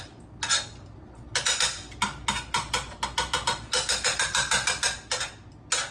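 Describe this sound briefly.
Metal garlic press being worked over a frying pan to crush garlic: runs of quick metallic clicks and taps, in several bursts.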